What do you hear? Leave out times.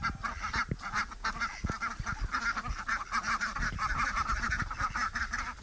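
A flock of young domestic ducks calling continuously as they walk away, many short calls overlapping into a steady chatter.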